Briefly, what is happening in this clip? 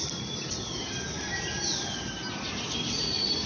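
Birds chirping and whistling in short calls scattered throughout, over a steady low outdoor hum.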